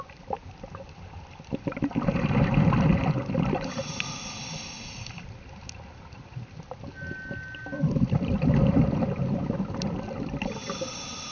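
A scuba diver breathing through a regulator underwater, in two breath cycles. Each exhalation is a low, gurgling rumble of bubbles lasting about two seconds, followed by a hissing inhalation through the regulator.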